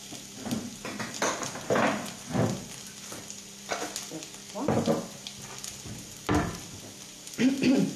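A utensil stirring an olive-oil and lemon marinade in a ceramic bowl, scraping and knocking against the bowl in about eight irregular strokes, over a faint sizzle of artichokes cooking in a pan.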